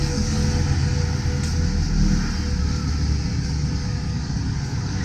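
Steady low hum of road traffic passing on a wide road, with a faint steady tone that fades out about halfway through.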